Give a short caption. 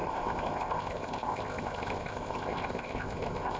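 Underwater ambience picked up by a GoPro Hero3 inside its waterproof housing: a steady, muffled rushing noise with a fine crackle running through it.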